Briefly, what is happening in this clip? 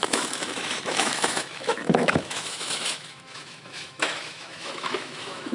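A cardboard trading-card box being unwrapped and handled.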